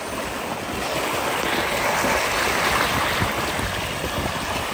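Steady rush of seawater along the hull of a sailing yacht under way, with some wind.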